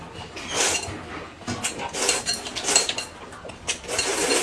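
Noodles and broth slurped from a bowl in several long pulls, with light clinks of chopsticks against the porcelain bowl.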